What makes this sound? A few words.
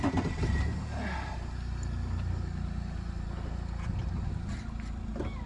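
boat engine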